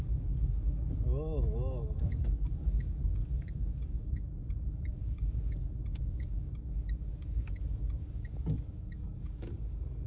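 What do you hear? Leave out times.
Car cabin noise while driving.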